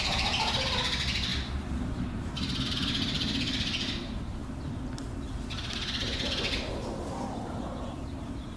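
Chicks cheeping together in stretches of one to two seconds with short gaps between, with a hen calling among them near the start.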